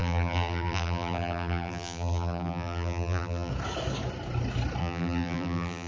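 Diesel engine of a loaded palm-fruit truck labouring as it drives through soft mud, belching black smoke, a steady low drone that fades somewhat near the end as the truck moves away.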